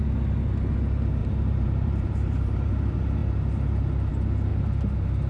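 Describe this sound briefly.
Single-engine light aircraft's piston engine and propeller running steadily at low power while taxiing, heard from inside the cabin as an even, low drone.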